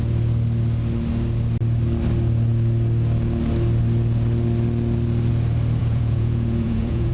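Cabin noise of a Britten-Norman Trislander in flight: its Lycoming O-540 flat-six piston engines and propellers drone loudly and steadily at constant pitch, with a momentary dropout about one and a half seconds in.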